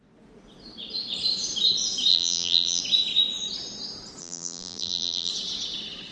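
Birdsong fading in from silence: quick runs of high, repeated chirps, then a long, steady high trill in the second half.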